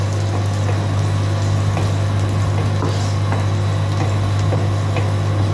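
Sliced onions sizzling as they fry in oil in a karahi, stirred with a wooden spatula that taps and scrapes against the pan now and then. A steady low hum runs underneath.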